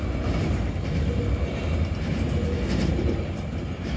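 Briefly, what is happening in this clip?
Freight train of enclosed double-deck car-carrier wagons rolling past at a level crossing: a steady low rumble of wheels on rail with repeated clacks as the wheelsets pass.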